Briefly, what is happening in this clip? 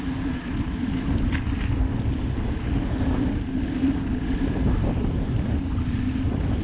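Wind rushing over a bike-mounted action camera's microphone while a plus-tyred mountain bike rolls along asphalt, with a steady hum from the knobby tyres underneath.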